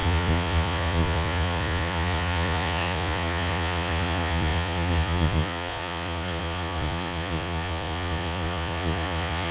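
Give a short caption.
Detroit DD15 six-cylinder diesel engine of a Freightliner SD122 dump truck idling steadily.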